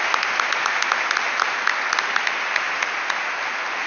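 Audience applauding: many hands clapping with sharp single claps standing out, thinning and fading away near the end.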